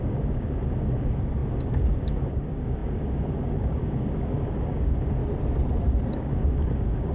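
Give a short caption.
Steady road and engine rumble of a car driving on the freeway, heard from inside the cabin through a dashcam's microphone.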